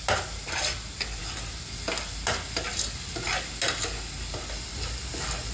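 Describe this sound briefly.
Metal spoon stirring and scraping a spiced onion-tomato masala frying in oil in a pan, with frequent irregular clicks of the spoon against the pan over a steady sizzle.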